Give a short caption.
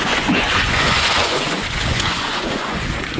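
Skis sliding and scraping through soft snow on a steep run, with wind rushing over the microphone.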